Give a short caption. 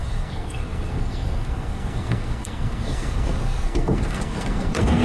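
Low rumble with a few faint clicks.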